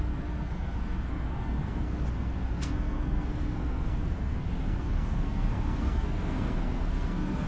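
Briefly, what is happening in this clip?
Ship engine running steadily beside a moored passenger ferry.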